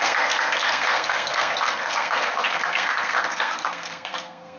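Audience applauding with a steady patter of many hands, dying away about four seconds in.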